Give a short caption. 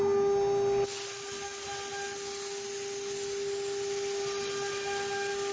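CNC router's 3 kW water-cooled spindle running at a steady high-pitched whine while its bit carves a relief into a wood panel, over a steady cutting hiss. Late on, the whine slides down in pitch.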